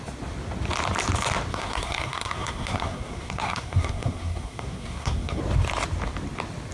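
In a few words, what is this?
raccoon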